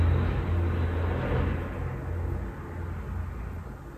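A steady low hum under a rumbling hiss that fades away over a few seconds.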